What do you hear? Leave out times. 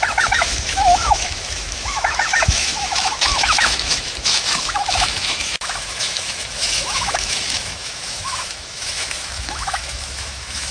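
Domestic turkeys calling, many short calls one after another, as the birds squabble.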